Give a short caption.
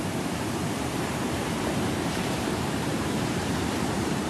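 Shallow surf washing over the sand: a steady rush of foaming water that slowly grows louder.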